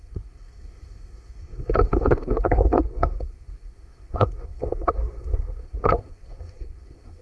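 Water sloshing and gurgling in a cramped underwater habitat, with sharp knocks of diving gear, in two bouts: the first about one and a half seconds in, the second about four seconds in, ending in a loud knock.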